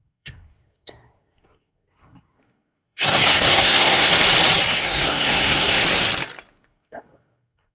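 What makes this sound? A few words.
impact wrench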